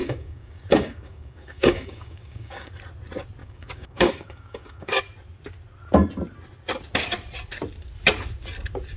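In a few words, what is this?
kneading dough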